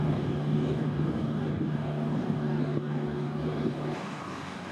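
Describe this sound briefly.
Diesel engine of a sand-laden Volvo A30E articulated dump truck running steadily under load as it drives off.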